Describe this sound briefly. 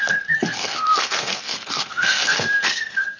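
A woman whistling a wandering tune in short notes, over steady rustling and crinkling of tissue paper being handled.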